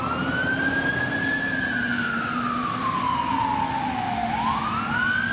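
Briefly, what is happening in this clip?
Fire engine siren sounding a wail.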